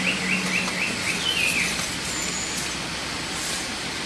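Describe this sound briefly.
Small birds chirping.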